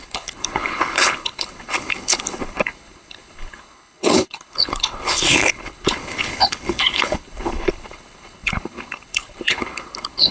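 A person chewing food close to the microphone, with irregular mouth clicks and crunches; the loudest come about four and five seconds in.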